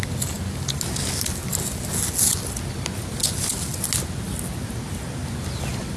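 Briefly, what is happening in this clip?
Sulcata tortoise biting and chewing, heard as scattered short crunches and clicks of its beak on food.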